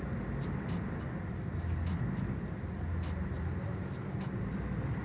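A ferry's engine running with a steady low hum under the rush and splash of water churning against its steel hull.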